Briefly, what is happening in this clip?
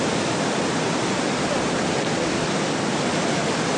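Steady wash of ocean surf breaking.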